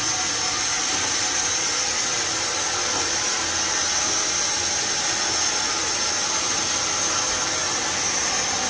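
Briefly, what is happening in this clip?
Steady, unbroken hiss of steam in a steam locomotive's cab, beside the open firebox, with no chuffing rhythm: the engine is standing in steam rather than working.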